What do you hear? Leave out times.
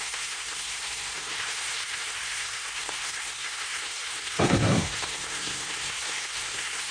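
Bone-in lamb pieces frying in hot sunflower oil with whole spices, a steady sizzle as the meat sears.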